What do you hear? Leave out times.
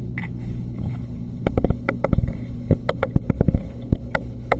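Steady low hum of the reef aquarium's water pumps heard underwater through a submerged camera, with scattered sharp clicks and knocks that come in several bunches.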